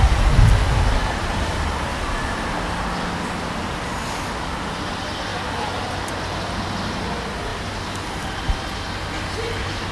Max Josephstrasse, Mannheim - Kasimir Malewitsch walk, eight red rectangles
after the rain, praying